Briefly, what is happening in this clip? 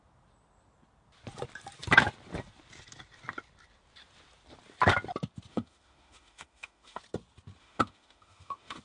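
Cut log rounds knocking and clattering together as firewood is handled and stacked: irregular wooden knocks.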